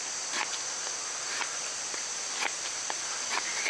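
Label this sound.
knife carving wood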